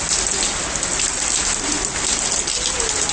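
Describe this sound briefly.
Torrential rain falling: a steady, dense patter of many raindrops.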